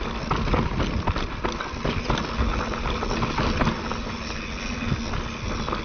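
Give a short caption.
Mountain bike riding down a dry dirt singletrack: tyres rolling over dirt and the bike rattling with many sharp clicks and knocks over bumps, with wind rumbling on the camera microphone.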